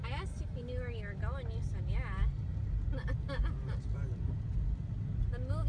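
Steady low rumble of a car driving at low speed, heard from inside the cabin, with people talking over it in short stretches.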